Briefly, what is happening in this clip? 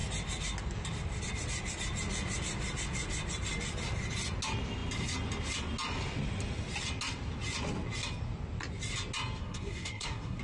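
Cheese being grated on a hand-held metal grater: a fast, steady rasping scrape.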